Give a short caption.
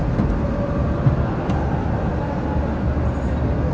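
Steady low outdoor rumble, with a few short sharp knocks.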